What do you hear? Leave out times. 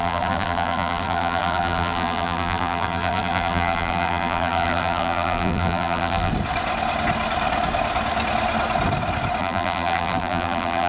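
Caterpillar D7 crawler bulldozer's diesel engine running as the machine drives across the field.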